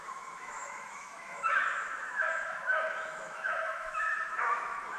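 Deer-drive hounds baying, a string of drawn-out bawls that grow stronger and come one after another about one and a half seconds in. A short knock near the end.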